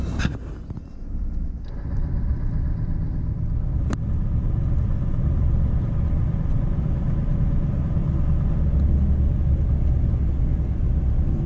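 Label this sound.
truck engine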